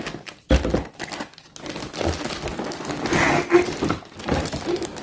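Cardboard packaging rustling and scraping as a boxed toy building is slid and worked out of its outer box, with a sharp bump a little under a second in.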